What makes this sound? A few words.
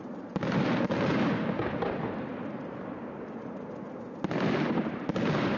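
fireworks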